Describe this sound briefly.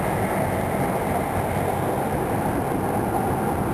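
Tokyu 5000 series electric train heard from inside a motor car as it pulls away.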